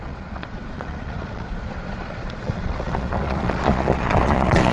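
Jeep Wrangler crawling slowly over a rocky dirt trail: its tyres crunch and pop on loose gravel and stones, getting louder as it comes closer, with a sharp crack near the end.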